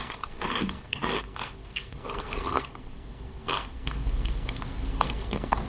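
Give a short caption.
Crunchy food being bitten and chewed.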